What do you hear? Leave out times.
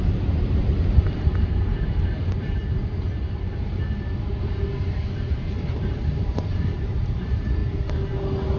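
Tri-Rail commuter train approaching from a distance: a low, steady rumble.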